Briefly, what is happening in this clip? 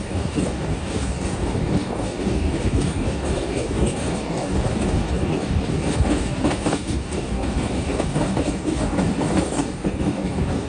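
Passenger train running at speed along the track, heard from on board a coach: a steady rumble of wheels on rails with clickety-clack clicks over the rail joints.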